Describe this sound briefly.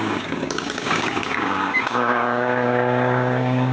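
Rally car engine at high revs on a stage.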